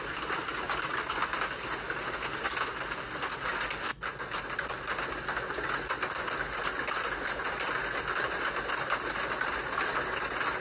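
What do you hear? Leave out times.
Harsh, dense hiss full of fast crackling clicks.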